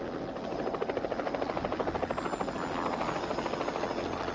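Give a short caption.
Bell 206 JetRanger helicopter flying low: a fast, even rotor-blade chop with a high turbine whine that slowly falls in pitch.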